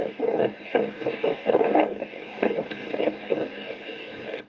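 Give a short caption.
Cyclone-force wind blowing hard and buffeting the microphone in uneven gusts.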